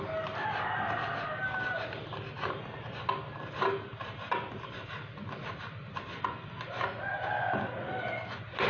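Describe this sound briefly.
Knife slicing kaffir lime leaves on a plastic cutting board: scattered sharp taps of the blade on the board.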